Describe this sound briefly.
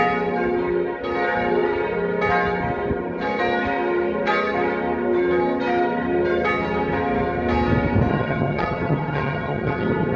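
Four church bells tuned to C, B-flat, A-flat and F ringing together in a full peal, their strokes overlapping in a continuous, steady stream of pealing tones.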